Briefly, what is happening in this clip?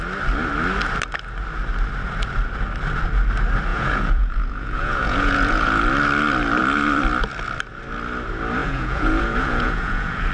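Motocross bike engine heard on board at race pace, the revs rising and falling over and over as the rider accelerates, shifts and backs off through corners, with wind buffeting the camera microphone.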